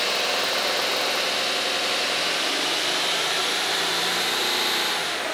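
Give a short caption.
Cummins turbo diesel of a 2012 Ram making a full-load pull on a chassis dyno.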